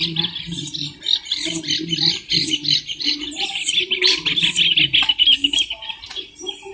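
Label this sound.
bird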